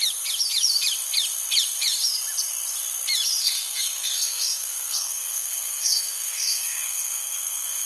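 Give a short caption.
Insects ringing steadily at a high pitch.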